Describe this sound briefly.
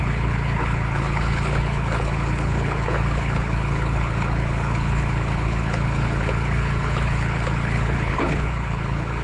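Eastonmade 12/22 log splitter's engine running steadily at a constant pitch, driving the splitter's hydraulic pump.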